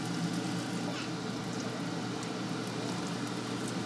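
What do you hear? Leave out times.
Deep-fryer oil sizzling steadily around a batch of small balls of dough, over a steady low hum. A few sharp metallic clicks of tongs against the fryer or strainer stand out.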